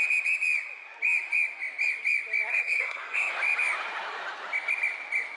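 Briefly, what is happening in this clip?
Whistle blown in a string of short and longer shrill blasts, each with a warbling trill, over faint audience murmur.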